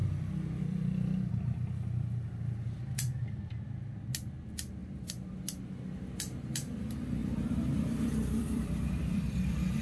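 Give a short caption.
Low rumble of passing road traffic that swells and fades several times, with scattered sharp clicks throughout.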